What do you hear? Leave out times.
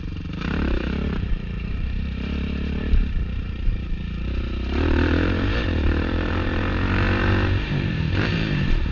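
Dirt bike engine heard from a helmet-mounted camera while racing a motocross track, its revs rising and falling repeatedly as the throttle opens and closes.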